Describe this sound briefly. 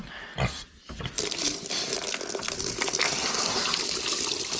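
A pig grunting a few times.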